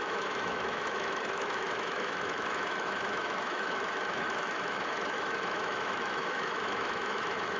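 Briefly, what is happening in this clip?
Film projector running: a steady mechanical whirr and clatter with a thin, constant high whine.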